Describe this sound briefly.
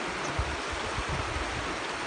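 Shallow mountain river water, the Azusa River, rushing steadily over gravel and stones, with some uneven low rumble of wind on the microphone.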